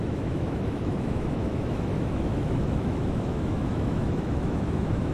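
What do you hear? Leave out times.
Ocean surf washing onto the shore as a steady, even rush of noise.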